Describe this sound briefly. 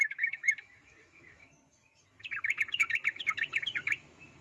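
Female yellow-vented bulbul giving its chattering breeding call ('ngecuplik').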